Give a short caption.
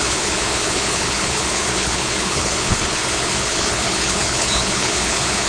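Rolled thin-sliced beef sizzling in a stainless steel frying pan: a steady hiss of frying fat and moisture.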